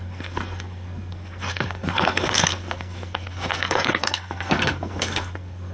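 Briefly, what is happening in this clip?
Thin plastic zip-lock parts bags crinkling as they are handled, in several short bursts of rustling.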